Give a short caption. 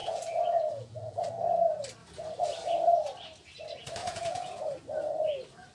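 White-breasted waterhens (te te quách) calling in an aviary.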